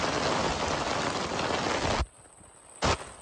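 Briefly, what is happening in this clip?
Wind and heavy rain blasting the microphone in three loud bursts that start and stop abruptly.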